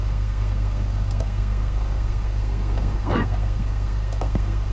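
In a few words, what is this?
hum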